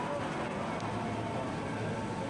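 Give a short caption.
Steady din of voices and ride noise around a roller coaster.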